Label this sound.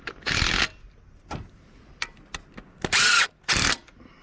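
power drill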